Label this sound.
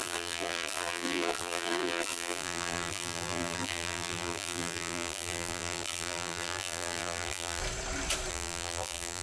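chopping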